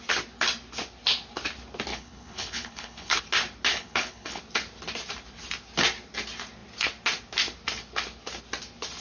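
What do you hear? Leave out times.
A deck of oracle cards being shuffled by hand.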